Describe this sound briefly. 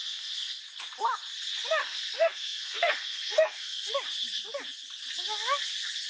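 Steady high insect drone in forest.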